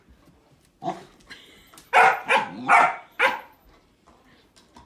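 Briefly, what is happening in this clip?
A puppy barking at a grapefruit.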